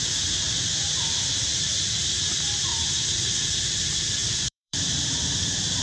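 Steady outdoor drone, high and dense like an insect chorus, over a low rumble, with a few faint short chirps; it cuts out completely for a moment about four seconds in.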